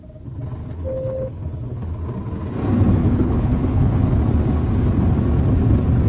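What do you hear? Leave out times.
Volvo XC40 parking-sensor warning tone: a steady beep that breaks into two short beeps.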